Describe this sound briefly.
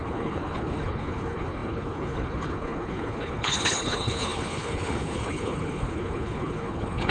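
Diesel-electric engine of a KAI CC206 locomotive running steadily close by, a low rumble with a constant hum.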